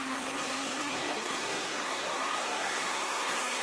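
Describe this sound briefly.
BMW S1000RR's inline-four engine heard at track speed from on the bike, with heavy wind rush.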